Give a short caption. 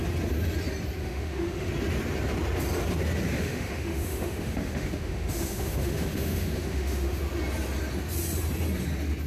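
Freight train of lumber-loaded centerbeam flatcars rolling past close by: a steady rumble of wheels on rail with frequent sharp clicks and clanks.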